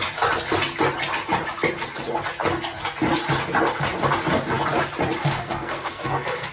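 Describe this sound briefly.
Water sloshing and splashing in a small basin with a cat sitting in it, a quick run of small splashes.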